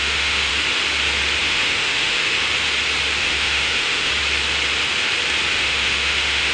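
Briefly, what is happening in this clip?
Steady faint hiss of room tone, with a low hum underneath that keeps breaking off for moments.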